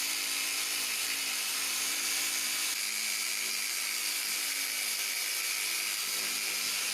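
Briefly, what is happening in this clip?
Small corded electric orbital polisher running steadily with its pad on a plastic headlight lens.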